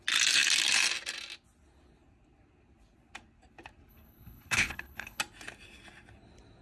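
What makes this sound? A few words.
dice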